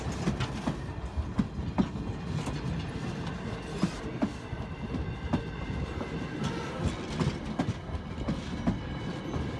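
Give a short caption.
Passenger train coaches rolling past at close range: a steady rumble of the wheels with frequent sharp clicks and clacks as they pass over the track.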